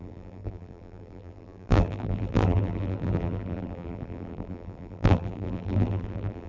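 Aerial firework shells bursting: three sharp booms, two close together about two seconds in and one more about five seconds in, each trailing off in a rolling echo.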